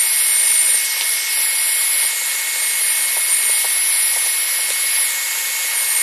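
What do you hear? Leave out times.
A few light clicks and scrapes of a utility knife prying at the edge of a laptop's aluminium base.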